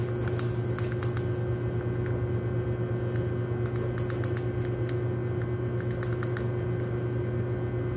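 A rat chewing hard blue poison bait grains, giving small crisp clicking crunches in short clusters, over a steady low hum.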